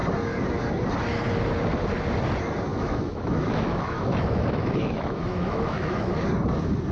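Jet ski engine running steadily, a loud continuous drone mixed with a rushing noise.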